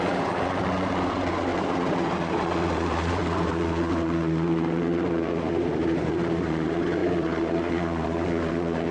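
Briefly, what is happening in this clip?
NH90 Caiman military helicopter's rotors and twin turboshaft engines running steadily and growing louder as it approaches and comes in low to hover before landing.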